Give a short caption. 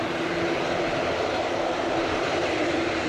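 Loud, steady noise of a Boeing 787-9 airliner's jet engines passing close by.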